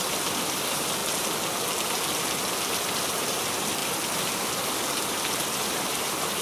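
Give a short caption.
Steady rain falling: an even, unbroken hiss with occasional faint drop ticks.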